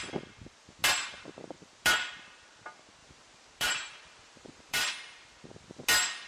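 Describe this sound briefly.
Hammer blows forging a red-hot greatsword blade on a round steel block anvil, each a sharp ringing clang of steel on hot steel.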